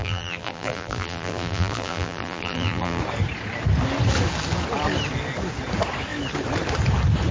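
Shoreline ambience of water and light wind noise, with faint distant voices or calls and a few sharp handling clicks.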